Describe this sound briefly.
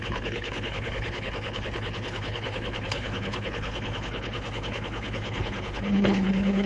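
Compact track loader's diesel engine running rough and short of power, missing badly, which the owner guesses is a failed turbo.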